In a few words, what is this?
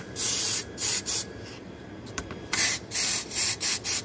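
spray can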